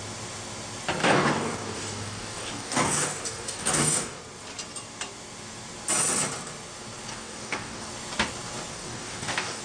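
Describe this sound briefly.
Thin steel panels and the wire cooking grate of a flat-pack portable fire pit grill being handled and slotted into new positions: scattered metal clanks, clicks and scrapes, some louder than others, over a steady background hiss.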